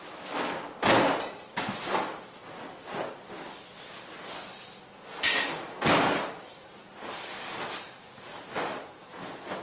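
An 80-pound homemade pellet sandbag heaved over a Smith machine bar and dropped onto the floor: loud heavy thuds about a second in and again twice around five and a half to six seconds in, with quieter knocks and scuffs between as the bag is picked up again.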